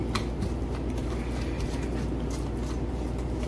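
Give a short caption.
A silicone pastry brush spreading oil over bread dough in a glass bowl: a few faint, soft clicks and dabs over a low steady hum.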